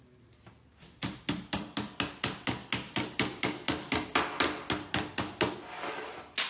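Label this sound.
metal can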